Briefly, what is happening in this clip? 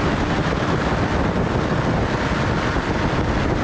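Kawasaki Ninja ZX-10R ridden at steady highway speed: a loud, constant rush of wind over the microphone, with the inline-four engine's drone faintly underneath.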